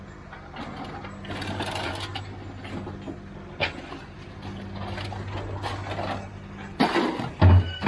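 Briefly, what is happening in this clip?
Scrap metal being thrown out of a trailer by hand, clanking and ringing.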